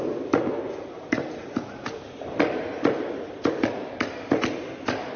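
A blade chopping chicken on a wooden chopping block in quick, sharp strokes, roughly two to three a second and unevenly spaced.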